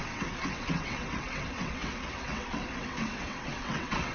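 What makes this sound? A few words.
treadmill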